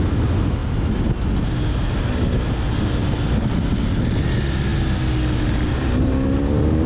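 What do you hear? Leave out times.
BMW R 1250 GS's boxer-twin engine under heavy wind noise on the microphone while riding.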